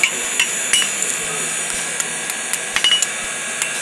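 Blacksmith's hammer striking hot steel on an anvil: about ten ringing blows at an uneven pace.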